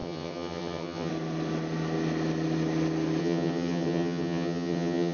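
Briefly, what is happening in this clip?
Small engine driving a propeller in flight.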